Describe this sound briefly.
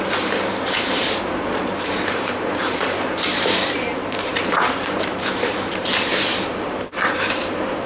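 Pages of a photobook being turned by hand: a run of soft paper swishes and rustles, one after another, with a few light taps as the pages are smoothed down.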